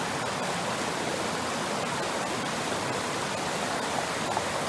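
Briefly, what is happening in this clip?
Mountain stream flowing steadily.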